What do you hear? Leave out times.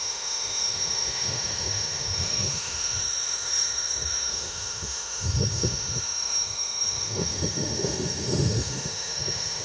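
T-Rex 450 electric model helicopter hovering: a steady high-pitched whine from its motor, gears and rotor, wavering slightly in pitch.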